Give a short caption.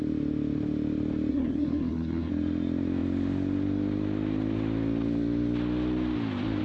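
Crossfire CF 250 Twin motorcycle's twin-cylinder engine and exhaust accelerating hard through the gears.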